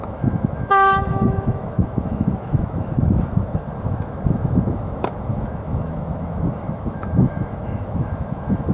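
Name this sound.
train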